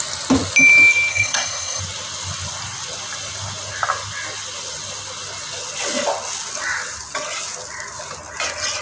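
Canned-fish brine with onion and garlic simmering faintly in a non-stick wok, with a wooden spatula stirring and scraping through it toward the end. About half a second in come a couple of sharp clicks and a short high beep.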